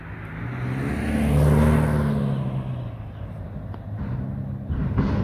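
Mack McNeilus front-loader garbage truck's diesel engine revving up and settling back down as it drives the hydraulic forks dumping a container into the hopper, loudest about one and a half seconds in, with a short louder burst near the end.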